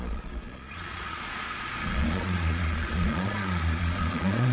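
Renault Scenic's K4J 1.4-litre 16-valve petrol four-cylinder engine, heard from inside the cabin, idling just after starting and then revved in a series of quick blips from about two seconds in, the revs rising and falling several times. The revs pick up well.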